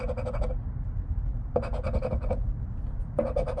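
A coin scratching the coating off a paper scratch-off lottery ticket, in three short bursts of quick strokes.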